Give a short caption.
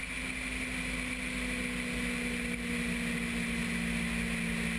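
Suzuki GSX-R1000 L2's inline-four engine running at motorway speed, a steady engine note under wind rush on the camera, the whole growing steadily louder.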